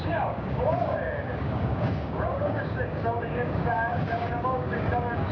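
Dirt late model race cars' V8 engines running together in a dense, steady low rumble as the field rolls around the track, with voices over it.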